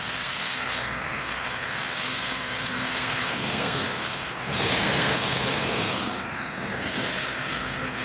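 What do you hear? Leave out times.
Gas brazing torch flame hissing steadily as it heats an iron spindle joint for brazing.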